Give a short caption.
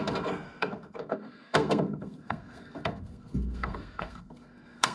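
A screwdriver and hands working against a furnace's sheet-metal cabinet as a screw is turned in: irregular clicks, scrapes and sharp knocks.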